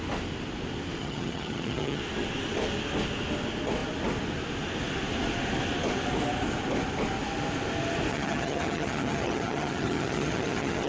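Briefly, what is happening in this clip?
E257-series electric limited express accelerating away from a station: its traction motors whine and rise in pitch, and the wheels click over rail joints in quickening, grouped beats that grow louder as the cars run over the points.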